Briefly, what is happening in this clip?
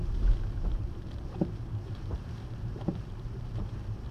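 Car driving on a rain-soaked road, heard through a dash cam inside the cabin: steady tyre and road noise with a low rumble and rain pattering.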